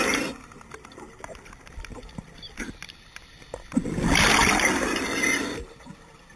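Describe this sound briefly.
Scuba diver's regulator breathing, heard from a head-mounted camera underwater.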